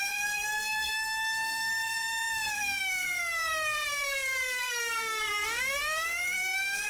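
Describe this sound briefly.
Old-model S0 electric motor siren wailing.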